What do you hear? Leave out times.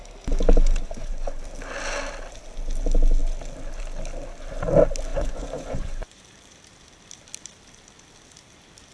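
Underwater ambience recorded below the surface.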